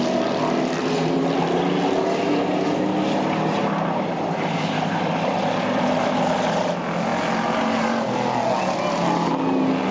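Street stock race cars' engines running at speed on an asphalt oval. It is a loud, steady drone with several engine notes at once, drifting slightly in pitch as the cars circulate.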